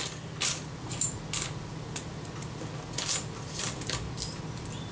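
Small metal screws and camera parts clicking and clinking in a plastic parts tray as fingers sort through them for screws: a scatter of light, irregular clicks over a faint steady low hum.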